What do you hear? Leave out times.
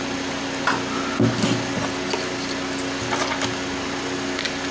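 Light plastic clicks and taps as accessory pieces are handled and pegged onto a plastic action figure: a scattered handful.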